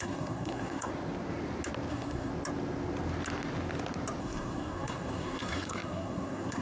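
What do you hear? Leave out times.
Railroad crossing bell ringing with quick repeated strokes.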